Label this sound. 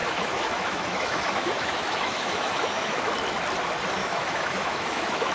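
stream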